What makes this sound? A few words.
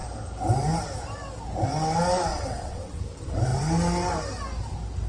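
chainsaw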